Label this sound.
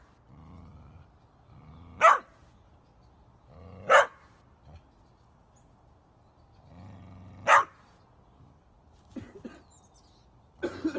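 dog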